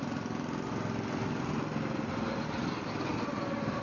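Several small go-kart engines running steadily as karts drive past on the track, their engine notes wavering slightly in pitch.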